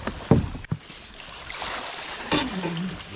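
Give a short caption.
Luggage being loaded onto a plywood deck: irregular thuds and knocks as plastic storage boxes and bags are set down, with scraping and rustling between.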